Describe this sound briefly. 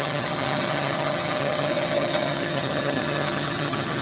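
ZTM-D1300 high-speed paper slitter rewinder running at a steady speed while slitting and rewinding sticker paper: a constant machine hum with a clear steady tone.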